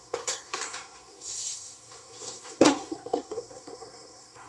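Metal pot lid clanking onto a cooking pot, a ringing strike about three seconds in followed by a few lighter rattles, with smaller metal clicks before it.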